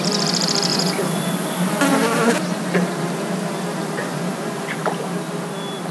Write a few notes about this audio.
Orthoptères, oiseaux et amphibiens dans les marais à Scirpe au bord du Saint-Laurent, juillet 2013